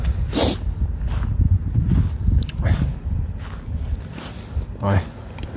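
Footsteps along a tarmac path with a steady low rumble from a hand-held camera being carried, and a short sharp noise about half a second in.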